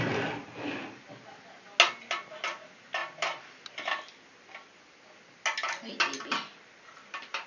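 Diecast metal toy trucks and their plastic container trailers clicking and clattering as they are handled and set down on a table: a string of short, sharp knocks, with a louder clunk at the very start.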